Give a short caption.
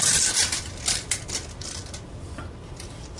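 Steel tape measure being drawn out and handled.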